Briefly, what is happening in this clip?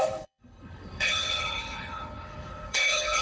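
Walt Disney World Railroad steam locomotive chime whistles sounding in turn: the Walter E. Disney's whistle.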